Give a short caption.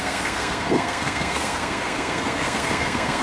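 Diesel locomotive engine running steadily.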